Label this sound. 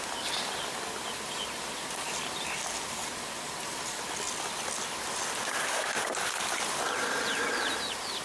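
birds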